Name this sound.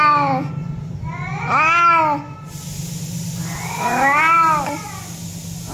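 cat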